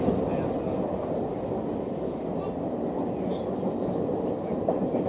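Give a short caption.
London Underground train running, heard from inside the carriage.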